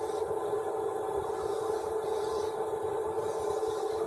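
Steady low hum of room tone, with faint scratching from a dry-erase marker drawing lines on a whiteboard.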